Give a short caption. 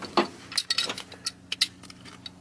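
Seatbelt hardware and trim pieces being worked loose and handled: scattered knocks.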